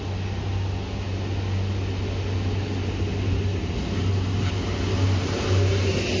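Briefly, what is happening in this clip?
Transport for Wales Class 175 diesel multiple unit running along the platform and past.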